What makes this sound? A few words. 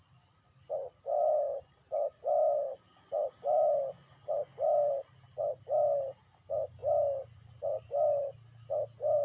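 dove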